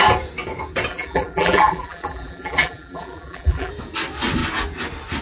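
Wrench clinking and knocking on the metal bolts and nuts that hold a toilet tank to its bowl as they are tightened. The sharp clinks come a second or so apart, the loudest just after the start, with a quicker run of them about four to five seconds in.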